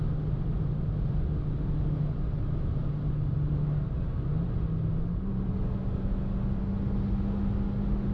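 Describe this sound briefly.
Cabin sound of a 2017 Abarth 595 Competizione's 1.4-litre turbocharged four-cylinder pulling hard at high revs.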